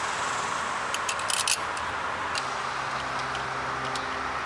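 Light metal clicks and clinks of a small socket, extension and bolt being handled as a coil-pack hold-down bolt is started into the engine. A quick run of clicks comes about one and a half seconds in, with single clicks later. A steady background noise runs under it, joined about halfway by a low hum.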